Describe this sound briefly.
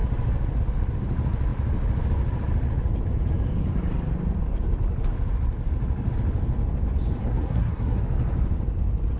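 Motorcycle being ridden steadily, a constant low rumble.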